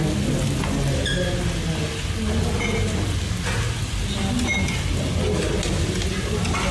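Meat sizzling on a hot Korean barbecue grill pan, a steady frying hiss, with scattered clicks and clinks of tongs and chopsticks against the pan and plates.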